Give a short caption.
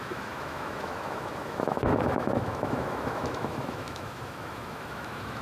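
Fireworks shell bursting, heard from afar.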